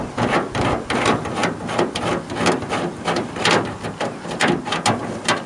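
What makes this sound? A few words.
metal bracket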